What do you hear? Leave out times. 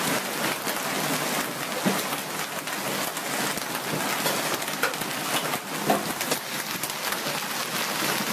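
Hailstorm with heavy rain: a dense, steady hiss of rain, broken by many scattered sharp ticks of hailstones striking.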